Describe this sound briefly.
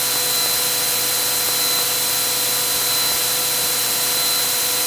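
Cabin noise of a Cessna 182 with a Continental IO-550 six-cylinder engine and propeller at cruise-climb power, 25 inches and 2500 rpm: a steady hiss with a constant hum of several steady tones that does not change.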